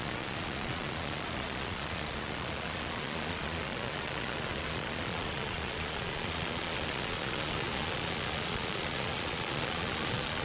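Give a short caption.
Havasu Falls, a large waterfall, rushing steadily close up: a dense, even wash of falling water.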